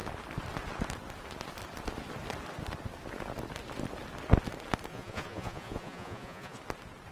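Vinyl record surface noise: soft crackle with scattered sharp pops and clicks, one louder pop about halfway through, slowly fading out.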